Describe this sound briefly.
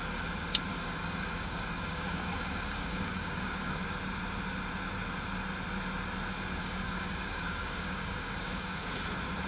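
Vehicle engine idling, a steady low hum.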